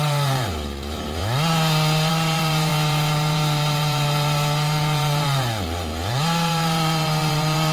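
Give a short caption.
Chainsaw mounted in a chainsaw mill running at full throttle, ripping lengthwise through a large log.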